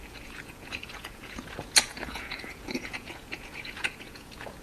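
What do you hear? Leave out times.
Chewy jjolmyeon noodles in spicy broth slurped up close.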